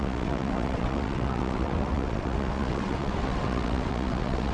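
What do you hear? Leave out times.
Steady city traffic hum from buses and cars on the road below, with a constant rushing of wind.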